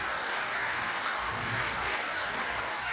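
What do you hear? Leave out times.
Lionel O-gauge model freight cars running past on three-rail track, a steady rushing hiss of wheels on rail.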